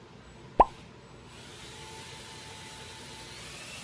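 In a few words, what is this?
cordless drill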